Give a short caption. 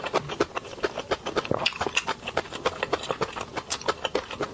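Close-miked eating sounds: rapid wet chewing and lip smacking of seafood in spicy chili-oil broth, broken by a few longer, louder slurps.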